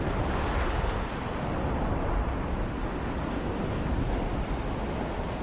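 Shallow ocean surf washing and breaking steadily, with wind rumbling on the microphone.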